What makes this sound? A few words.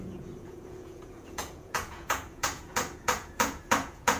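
knocking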